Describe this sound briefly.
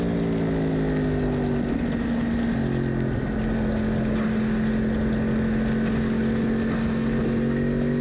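2010 Yamaha R1's crossplane inline-four engine heard from the rider's seat on track.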